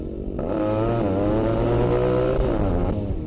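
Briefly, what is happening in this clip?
Single-cylinder two-stroke Yamaha RX-series motorcycle engine being ridden, its revs rising and falling over and over with throttle and gear changes.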